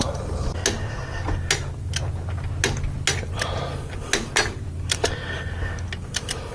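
Sharp single clicks at irregular intervals, typical of a ratchet wrench slowly turning the 3.6 V6's crankshaft over by hand to close the intake valves, with a low steady hum underneath.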